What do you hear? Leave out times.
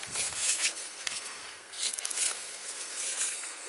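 Wood campfire embers crackling and sucuk sausages sizzling on the fire, in irregular sharp pops and short hissing bursts.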